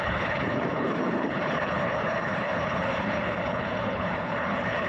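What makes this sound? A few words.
gas turbine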